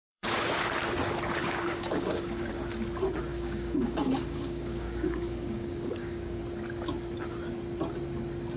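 Pool water splashing as a swimmer enters, loudest right at the start, then gentle sloshing and small splashes as he swims. A steady hum runs underneath.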